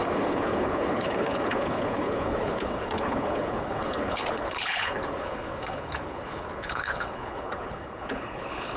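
Steady rumbling noise fading slowly, with scattered clicks and a sharp clatter about five seconds in. A cricket starts chirping steadily near the end.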